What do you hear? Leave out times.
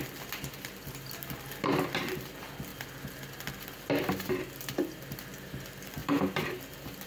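Gas burner heating an iron kadai with a little oil.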